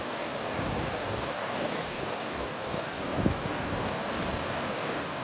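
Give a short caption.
Surf washing on a beach, with wind buffeting the microphone.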